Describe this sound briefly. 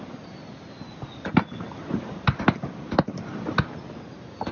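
Fireworks display: aerial shells bursting in a string of sharp bangs at irregular intervals, sometimes two or three close together, with the fizz of the bursts between them.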